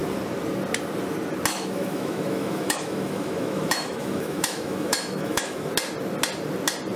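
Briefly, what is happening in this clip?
Hand hammer striking red-hot steel on an anvil, forging a blade from a farrier's rasp.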